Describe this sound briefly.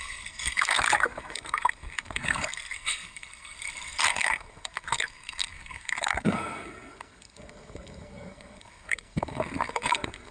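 Water gurgling and sloshing around a camera held just below the sea surface, coming in irregular bursts with sharp clicks and splashes between.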